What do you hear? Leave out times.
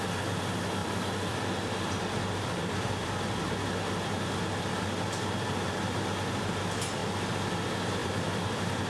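Steady industrial din of a glassblowing factory floor: glass furnaces and blowers running with a constant hum.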